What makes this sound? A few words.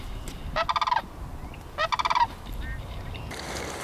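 crane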